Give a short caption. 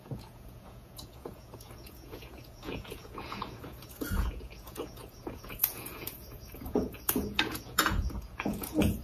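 Mouth sounds of someone chewing sticky rice dipped in Thai eggplant dip and fresh herb leaves: soft chewing with irregular small wet clicks and smacks.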